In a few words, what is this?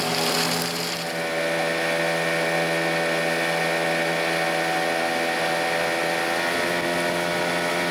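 outboard motor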